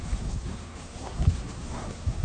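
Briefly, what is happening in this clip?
Horses shifting their hooves on hard, dry ground: scattered low thuds.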